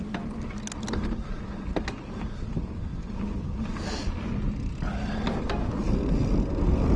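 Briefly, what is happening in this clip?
Mountain bike descending a dirt singletrack: wind buffeting the camera microphone and tyres rolling over dirt, with scattered sharp clicks and rattles from the bike.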